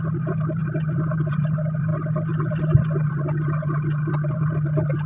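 A running machine's steady low hum with a fast, uneven flutter over it. One sharp click comes about two and a half seconds in.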